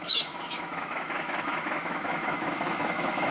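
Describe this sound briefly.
BB18¼ class steam locomotive 1089 and its carriages running past at speed.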